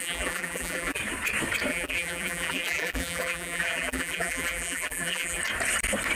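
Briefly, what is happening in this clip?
Eating sounds: chewing and wet mouth clicks, and fingers squishing and scraping as they mix rice and curry on a plate, heard as many small irregular clicks and squelches.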